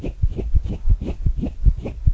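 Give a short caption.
ASMR hand sounds.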